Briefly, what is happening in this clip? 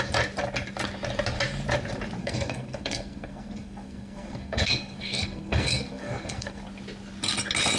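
Brass lock cylinder being fitted and clamped into a metal lock-holding vise: scattered metal clinks, knocks and clatters.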